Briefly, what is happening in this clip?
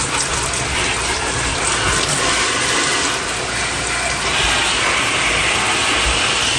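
Kitchen faucet spraying water over a rubber plant's leaves and into a stainless steel sink as the plant is rinsed.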